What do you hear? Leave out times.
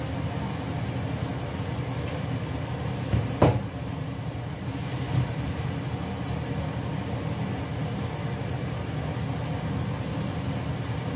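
Steady low rumble of a kitchen stove with a wok cooking on the gas burner.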